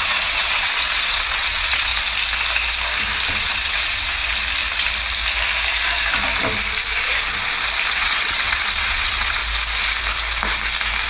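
Hot oil sizzling steadily in a frying pan as split halves of rat meat fry and are turned with wooden chopsticks, with a few small ticks from the chopsticks and spitting oil.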